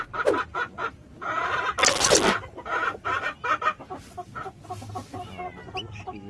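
Chickens clucking, many short calls overlapping, with one louder, harsher burst about one and a half seconds in.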